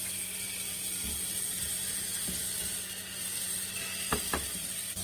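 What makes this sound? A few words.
hammer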